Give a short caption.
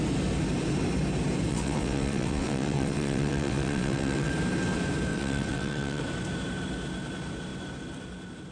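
Steady cabin noise of a jet airliner descending: a constant rumble of engines and rushing air.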